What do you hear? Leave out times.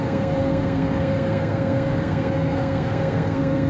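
Backhoe loader's diesel engine running steadily.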